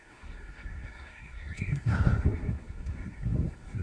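A bird's short honking calls about one and a half seconds in, over a low, uneven rumbling noise.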